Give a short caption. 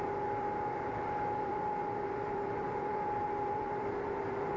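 Steady mechanical hum with a constant pitched tone, unchanging throughout.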